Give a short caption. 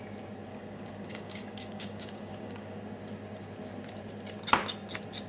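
Knife cutting and scraping through a raw turkey leg as it is boned: scattered short clicks and wet squishing of the meat.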